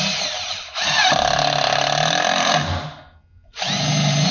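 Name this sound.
cordless drill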